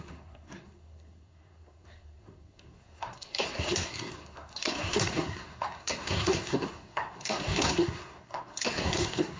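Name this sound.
lawnmower starter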